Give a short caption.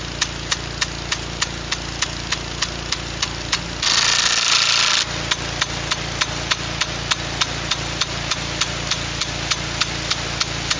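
SIME Ambo 1.5-inch part-circle impact rain gun running.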